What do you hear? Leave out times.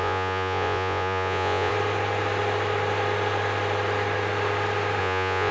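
An engine running at a steady speed, a drone that holds one unchanging pitch.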